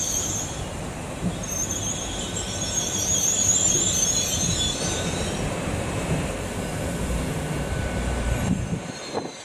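GWR Class 802 train drawing slowly into the platform, its underfloor diesel engines giving a steady low rumble while a high, wavering squeal comes from the wheels as it brakes. The squeal fades out about halfway through, and the rumble drops away suddenly near the end.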